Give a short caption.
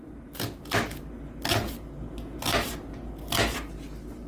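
Knife slicing a peeled onion on a cutting board.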